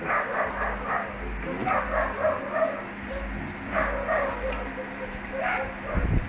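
A fork clicking and scraping on a plate during eating, with short whining calls several times and a few louder dull knocks near the end.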